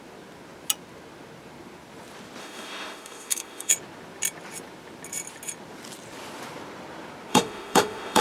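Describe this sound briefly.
Metal being struck by hand: a few faint clicks.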